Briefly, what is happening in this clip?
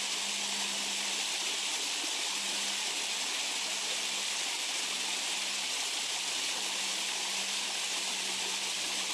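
Flowing creek water, a steady, even rush.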